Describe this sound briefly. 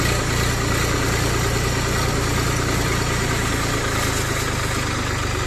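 Diesel tractor engine running, cut between clips.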